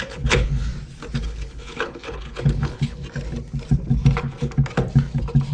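Plastic handle housing of a Stihl BG55 leaf blower being fitted and jiggled into place over its throttle linkage, giving irregular light clicks and knocks of plastic on plastic, over a low steady hum.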